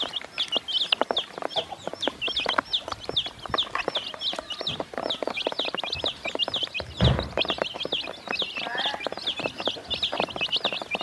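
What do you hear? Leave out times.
A group of day-old chicks peeping continuously, many high overlapping peeps at once. A few low thumps come through.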